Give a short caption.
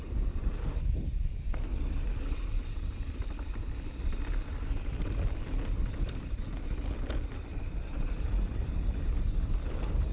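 Mountain bike descending fast on a loose gravel trail: a steady low rumble of wind on the microphone over the crunch of tyres on gravel, with a few sharp clicks and knocks from the bike.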